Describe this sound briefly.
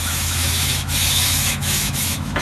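Scotch-Brite pad scrubbing an old aluminum car grille in rapid back-and-forth strokes, working off oxidation softened by oven cleaner.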